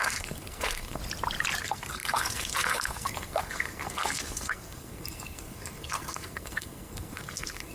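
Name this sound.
water splashing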